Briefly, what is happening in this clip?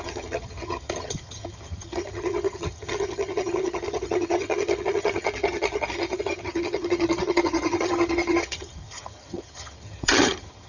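Motorized equine dental float grinding a horse's molars: a steady motor hum with a rough grinding rasp, smoothing sharp, ragged tooth edges.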